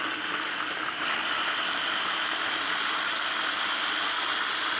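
KitchenAid mini food chopper's motor running steadily, its blade chopping quartered fresh tomatoes into a rough purée.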